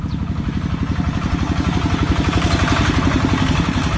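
A small engine running steadily with a fast, even pulse, unseen, growing a little louder about three seconds in.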